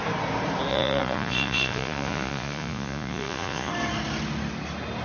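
Steady outdoor traffic rumble with faint background voices. A brief double beep, like a vehicle horn's toot, sounds about one and a half seconds in.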